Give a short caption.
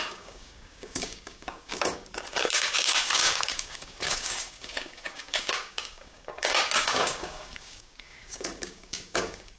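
Plastic packaging being torn open and crumpled by hand: irregular crinkling and tearing.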